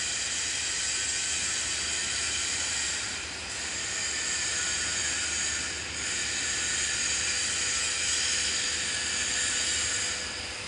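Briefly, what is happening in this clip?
Steady industrial din of a metal-fabrication workshop: a continuous high whine and hiss of machinery over a low hum, swelling and easing a little.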